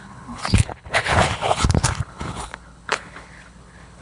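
Handling noise on the phone: a sharp thump under a second in, then about a second and a half of rustling and knocking, and a single click about three seconds in.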